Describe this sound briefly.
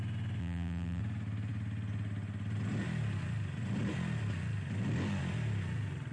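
Bajaj Pulsar P150's 150 cc single-cylinder engine, heard through its underbelly exhaust.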